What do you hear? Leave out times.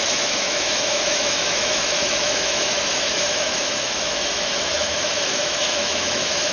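Heavy rain pouring down in a steady, dense hiss. Late on it suddenly grows louder and brighter.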